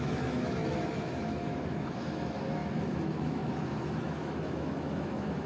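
A steady low rumble of background noise, with the tail of a woman's laugh at the start.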